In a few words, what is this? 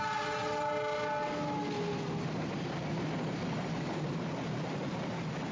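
freight train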